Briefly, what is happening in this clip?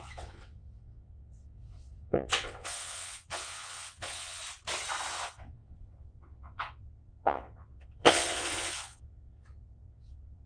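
Plastic bodywork of a dirt bike being unbolted and pulled off.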